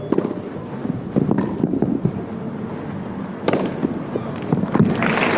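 Tennis rally on a grass court: sharp racket strikes on the ball, with the ball's bounces, about a second apart. Near the end the crowd breaks into applause as the point is won.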